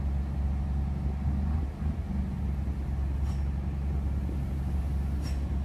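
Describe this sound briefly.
Heavy diesel truck engines running hard under load, pulling and pushing a stalled 60-ton trailer truck up a slope.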